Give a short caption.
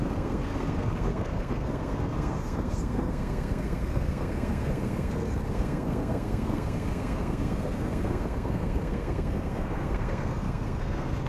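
Steady wind rush on the microphone of a moving motorcycle, with the bike's engine and road noise underneath.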